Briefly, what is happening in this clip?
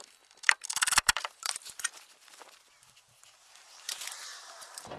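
Scattered light clinks, taps and knocks of hand work as a wooden batten is set against the shed's board siding, with small metal pieces clinking.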